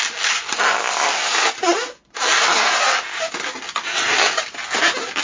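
Latex twisting balloon rubbing and squeaking under the hands as a whole loop of it is twisted. There is a short break a little before halfway.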